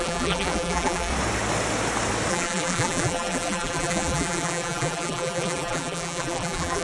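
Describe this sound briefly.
Spring-fed creek running and splashing down small rock cascades.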